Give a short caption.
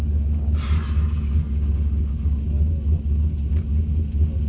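Holden VZ SS Ute's 5.7 L V8 idling, heard from inside the cabin.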